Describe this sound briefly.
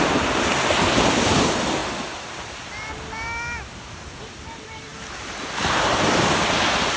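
Waves breaking and washing up a sandy beach.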